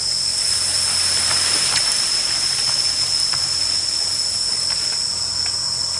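Steady high-pitched drone of an insect chorus, with a few faint clicks and snaps scattered through it.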